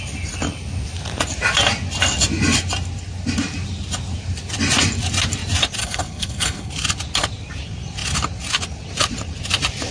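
Raw green mango being grated on a small flat metal hand grater over a clay bowl. Starting about a second in, there are irregular rasping strokes with light clicks.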